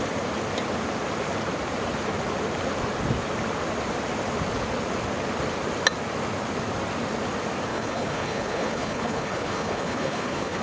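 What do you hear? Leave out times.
Small mountain stream rushing and splashing over rocks, a steady unbroken sound. A few sharp knocks stand out over it.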